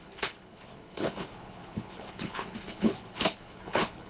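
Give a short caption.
Packing tape on a cardboard shipping box being slit with a cutter and torn off: a series of short, irregular ripping and scraping sounds with cardboard rustling.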